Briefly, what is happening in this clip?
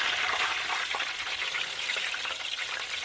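Floured crappie fillets deep-frying in hot oil in a small electric deep fryer: a dense sizzle with many fine crackling pops.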